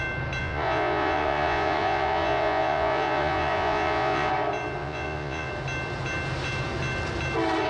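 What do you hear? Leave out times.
EMD SD70ACe diesel locomotive approaching at the head of a freight train and sounding its chord horn in the grade-crossing pattern.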